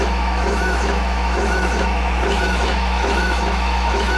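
Snapmaker 2.0 linear-module stepper motors jogging the laser tool head down in short repeated moves. Each move is a brief whine that rises and falls in pitch, a little more than once a second, over a steady low hum.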